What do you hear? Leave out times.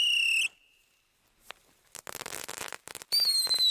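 A mass ignition of whistling ground fireworks (Feuerfalke and Bodenwirbel ground spinners).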